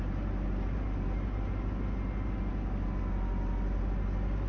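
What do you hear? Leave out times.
Tractor engine running steadily while it drives the hydraulics of a self-built forestry crane wagon as the loader boom swings out and the grapple lowers.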